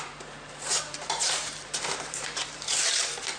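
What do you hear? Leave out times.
Irregular taps, clinks and rustling of food preparation at a glass bowl, as a foil sachet of whipped-cream powder is handled and emptied into milk.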